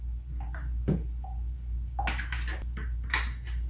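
Light clicks and knocks of the Zhiyun Crane gimbal's battery and handle being handled as the batteries are fitted, a few scattered ones and then a quick cluster past halfway, over a steady low hum.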